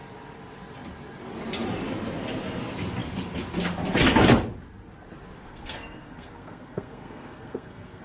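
Electric double sliding passenger door of a Newag 14WE electric multiple unit closing. A swelling rush as the door leaves move ends in a loud shut about four seconds in and cuts off sharply. Afterwards a quieter steady hum with a few faint clicks.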